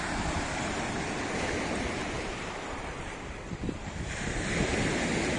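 Small sea waves breaking and washing up over a pebble beach, swelling twice. Wind rumbles on the microphone throughout.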